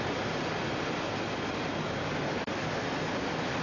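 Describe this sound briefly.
Loud, steady engine and airflow noise inside the cabin of an aircraft in flight.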